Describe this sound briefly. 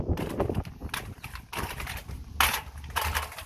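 Roller skates moving over brick paving: an irregular string of sharp clicks and knocks from the wheels and skates striking the bricks.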